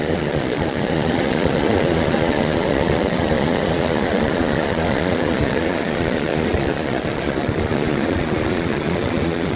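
Surf washing onto a sandy beach, a steady rush of breaking waves, with wind buffeting the microphone.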